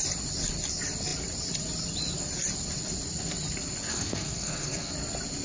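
Steady high-pitched chorus of insects, a continuous cricket-like trill, with a few faint clicks and one sharper click about two and a half seconds in.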